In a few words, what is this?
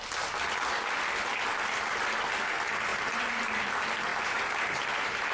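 applause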